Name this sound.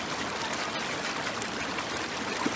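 stream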